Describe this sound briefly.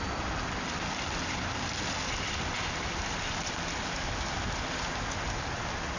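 Wind noise on the microphone outdoors: a steady rushing with scattered faint crackles.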